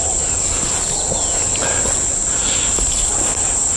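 Steady high-pitched drone of insects, with a few soft footsteps on bare dirt.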